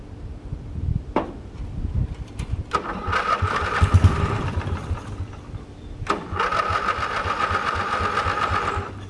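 Electric starter cranking the 11 hp Briggs & Stratton engine of a 1985 Craftsman rear-engine riding mower, primed with starter fluid after three years of sitting. A sharp click comes a little over a second in, then two cranking bursts of about two and a half seconds each, with a steady whine.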